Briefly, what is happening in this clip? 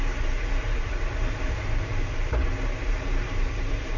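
A hydraulic excavator loading tipper trucks, heard at a distance.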